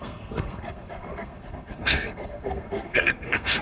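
A large black dog panting faintly: one breathy pant about two seconds in, then three quick pants near the end.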